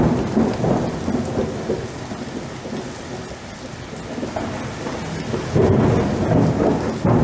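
Thunderstorm: steady rain with thunder, a crack right at the start fading into rumble, and heavier rolls of thunder building about five and a half and six and a half seconds in.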